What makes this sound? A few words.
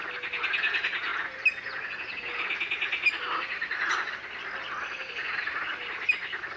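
frog and bird chorus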